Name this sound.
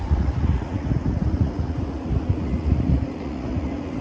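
wind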